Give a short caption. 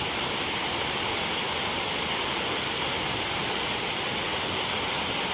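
Water spilling over a low weir and churning in white-water below it: a steady, unbroken rush.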